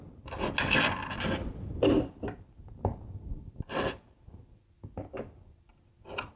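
LEGO plastic pieces being handled and sorted on a tabletop: a short spell of light rattling about half a second in, then scattered single clicks of plastic on plastic.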